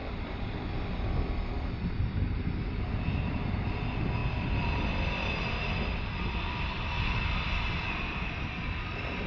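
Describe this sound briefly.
Steady outdoor street noise: a continuous low rumble with a faint drone throughout.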